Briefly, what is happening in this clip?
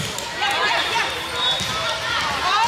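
Voices of players and spectators calling out in a large indoor sports hall, with the sharp smacks of a volleyball being hit during a rally.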